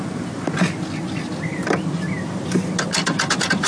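Portable 12-volt compressor fridge humming faintly with its compressor running, while its wire basket is handled: a couple of single clicks, then a quick rattling run of about eight clicks near the end.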